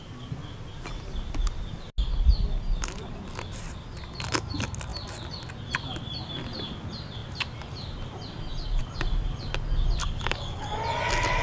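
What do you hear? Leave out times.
Sharp clicks and cracks of boiled crab being picked apart and eaten, over steady high chirping.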